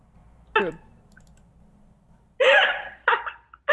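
A woman laughing in two short breathy bursts near the end, after a single spoken word.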